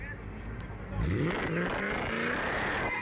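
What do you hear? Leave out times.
A 4.4-litre BMW V8 idling.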